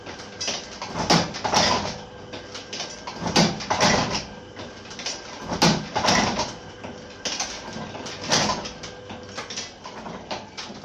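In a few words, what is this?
printing press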